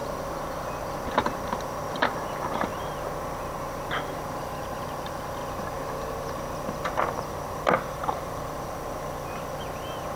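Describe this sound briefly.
A few sharp knocks and clicks from fishing gear being handled on a plastic kayak.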